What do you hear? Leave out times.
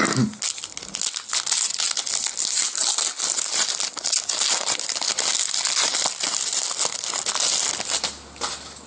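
Foil trading-card pack wrapper being torn open and crinkled.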